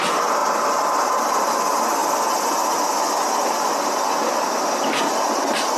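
Rail-cycle wheels rolling on the railway track with a steady rumble, clacking over the rail joints: one clack shortly after the start and a pair half a second apart about five and a half seconds in, the 'gankon gankon' of a train.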